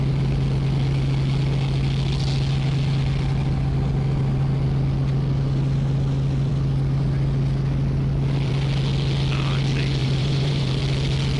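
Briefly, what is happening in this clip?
Robinson R44 helicopter in flight, heard from inside the cabin: a loud, steady drone of rotor and engine with a strong low hum that does not change.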